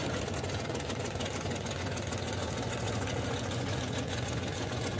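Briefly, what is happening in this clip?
Drag-racing vehicle engines.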